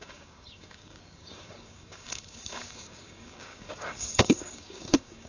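Scattered sharp knocks and clicks: a few light ones, then a loud close pair about four seconds in and another loud one near the end.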